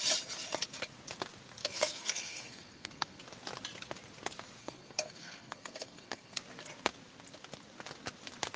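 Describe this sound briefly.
Spoon tapping and scraping against a camping bowl during a meal: scattered sharp clicks with a few short scraping rustles.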